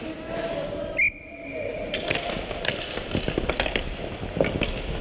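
Referee's whistle giving one short, very loud blast about a second in. A run of sharp clacks from sticks and puck on the ice follows.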